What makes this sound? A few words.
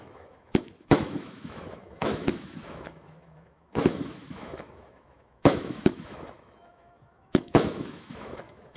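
firework cake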